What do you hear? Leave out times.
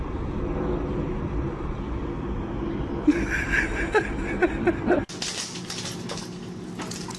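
A dog barking and whining in short repeated calls.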